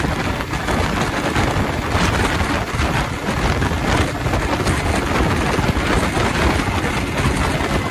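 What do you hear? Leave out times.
Wind buffeting the microphone on a moving motorcycle, mixed with road and engine noise.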